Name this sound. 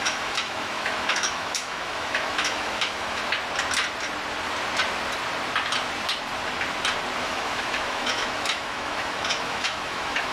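hand tools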